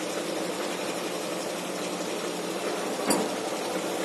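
A steady low hum, with one short sharp click about three seconds in.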